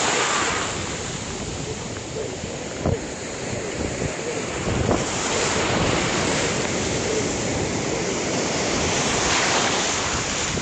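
Ocean surf breaking and washing in, a steady rushing with swells that grow louder at the start, around five to six seconds in and around ten seconds in, as waves break. Wind buffets the microphone, with a few brief knocks.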